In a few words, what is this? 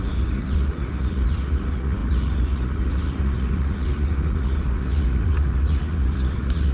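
ambient noise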